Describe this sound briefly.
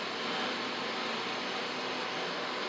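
Steady, loud drone of workshop machinery running.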